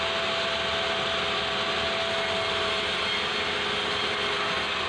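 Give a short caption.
Sawmill band saw running and sawing lengthwise through pulai logs: a steady machine whine over a continuous sawing hiss.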